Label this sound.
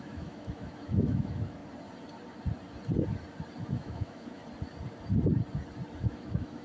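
wind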